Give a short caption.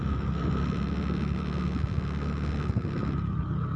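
A motor vehicle's engine running steadily while riding along a road, heard from on board, with wind on the microphone.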